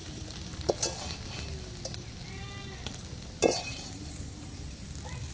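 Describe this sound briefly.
Wire skimmer scraping and clinking against an aluminium kadai and a steel bowl as fried soya chunks are scooped out, with a few sharp knocks.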